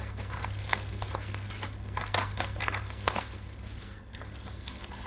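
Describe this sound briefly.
Scissors cutting into a black plastic parcel wrapping, with irregular snips and crinkling of the plastic. A steady low hum sits underneath.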